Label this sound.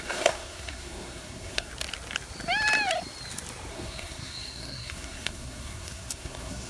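cat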